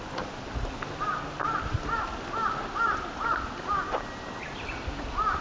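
A crow cawing in a series of short calls, about two a second, with a brief pause near the end before it starts again.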